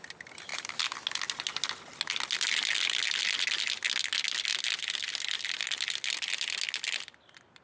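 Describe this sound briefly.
Aerosol can of Krylon Fusion spray paint spraying.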